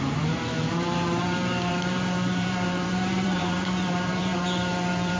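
A steady machine hum held at one even pitch, with a single small click about one and a half seconds in.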